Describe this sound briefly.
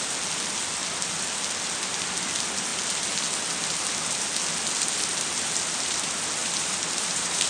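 Steady, gentle rain: an even hiss with the small ticks of individual drops through it.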